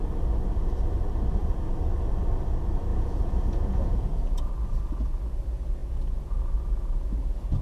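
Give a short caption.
Steady low rumble of a car's engine and road noise heard from inside the cabin as the car moves slowly in dense traffic.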